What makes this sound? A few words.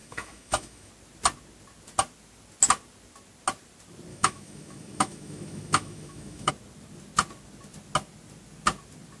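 clock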